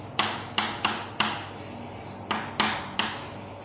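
Chalk knocking against a chalkboard as words are written: seven sharp taps, four in quick succession and then three more about a second later.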